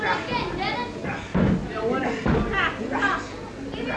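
Arena crowd, many high voices among them, shouting and calling out around a wrestling ring. Two heavy thumps from the ring come about a second and a half and two and a half seconds in, the first the loudest.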